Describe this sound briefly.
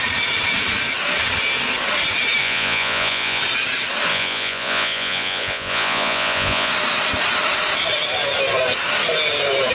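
Angle grinder with a cutting disc slicing through the steel shell of a sealed refrigerator compressor.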